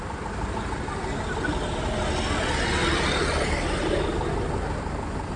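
A vehicle passing close by on the road, its engine and tyre noise swelling to a peak about halfway through and then easing off, over a low steady engine hum.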